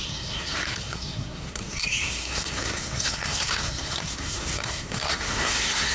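Small kitchen knife cutting into the charred crust of a cooked tomahawk steak on a wooden cutting board: irregular crackling and scraping strokes. Birds chirp in the background.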